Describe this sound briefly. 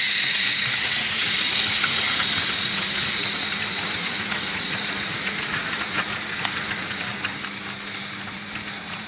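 Märklin H0 model trains running on metal M-track: a steady rushing rattle of wheels and sliding pickup shoes over the track with a constant low motor hum.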